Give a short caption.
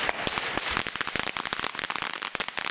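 Ground fountain firework spraying sparks.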